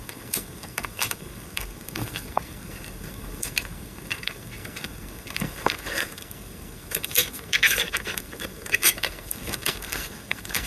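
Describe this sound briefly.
Irregular small clicks and taps of plastic and metal parts of a Sony TCM-450 cassette recorder being handled and fitted together, with a screwdriver driving in the case screws.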